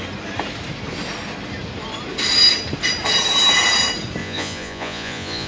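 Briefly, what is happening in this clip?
Freight train of boxcars rolling past.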